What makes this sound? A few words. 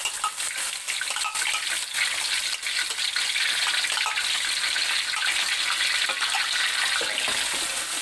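frying food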